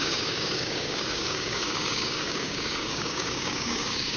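Aerosol can of whipped cream spraying onto a plate: a steady hiss that cuts off sharply near the end.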